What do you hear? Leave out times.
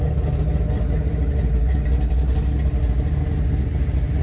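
Chevrolet 400 cubic-inch small-block V8, fed by twin Edelbrock carburetors and exhausting through long-tube headers into a straight exhaust, idling steadily.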